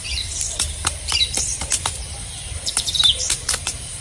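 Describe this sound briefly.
Wooden pestle pounding snake meat into a paste on a stone.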